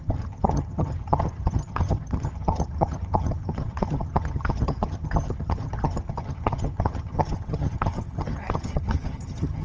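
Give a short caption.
Hoofbeats of a ridden horse on a sandy dirt trail, in a quick, steady rhythm.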